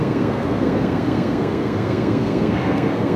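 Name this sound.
submarine exhaust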